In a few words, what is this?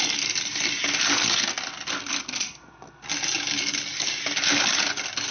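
toy playset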